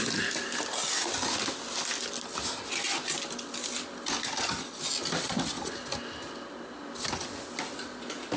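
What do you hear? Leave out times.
A cardboard trading-card box being opened and handled.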